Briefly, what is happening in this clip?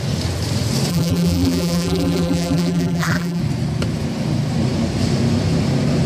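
Street traffic.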